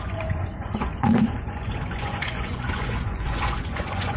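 Wet mud and water sloshing and trickling as a plastic basket scoops through a shallow pit full of fish, with one brief louder slap about a second in.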